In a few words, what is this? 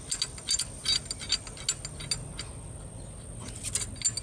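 hand tools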